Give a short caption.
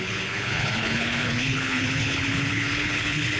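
Snowmobile engine running at speed, its pitch rising and falling several times as the throttle opens and eases, over a steady hiss.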